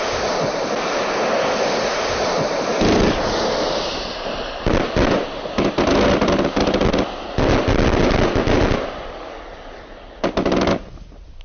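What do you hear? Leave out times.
Luypaers Kamado Dragon fountain cake.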